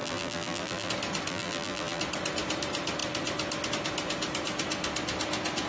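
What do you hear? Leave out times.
A4 paper sheeting and ream-packing machine running, with a fast, even clatter over a steady hum.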